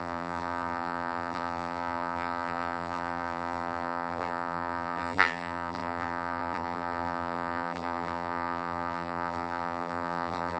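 A steady mechanical hum made of several even tones, unchanging throughout, with a single short sharp knock about five seconds in.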